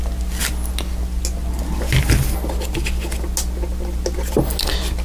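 Scattered light clicks and taps of a plastic electrical connector being handled and a small insulated screwdriver working its terminal screws, heard over a faint steady low hum.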